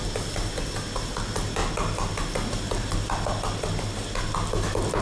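Sugar syrup bubbling in a wide aluminium pan as it turns to caramel, with a wooden spatula scraping and pressing against the pan. It makes a run of small irregular clicks and pops, several a second, over a steady low hum. The spatula is working the last sugar lumps so they dissolve, a stage in making caramel colouring.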